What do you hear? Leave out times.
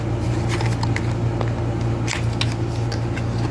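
Hands handling small white cardboard boxes: scattered light taps and scrapes of card.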